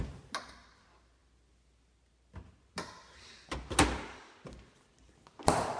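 Doors of a stainless French-door refrigerator being opened and swung shut: two light knocks at the start, then several thumps over the second half, the loudest near the end.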